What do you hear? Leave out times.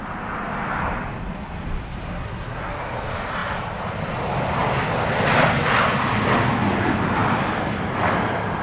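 ATR 42 airliner's twin turboprop engines climbing away.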